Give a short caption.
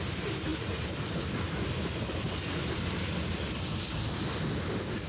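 Railroad tank cars rolling past at close range: a steady rumble of steel wheels on the rails.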